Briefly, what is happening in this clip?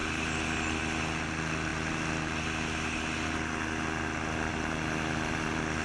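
Gyrocopter's Subaru EA-81 flat-four engine driving its propeller through an NSI reduction gearbox in flight: a steady drone with air rushing past.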